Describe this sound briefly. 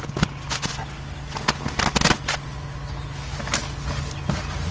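Handling and unpacking noises: knocks and thuds as the tiller's solid plastic wheels and parts are set down and moved about in a cardboard box, with rustling of cardboard and plastic wrapping.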